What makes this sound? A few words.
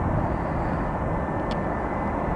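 aircraft engine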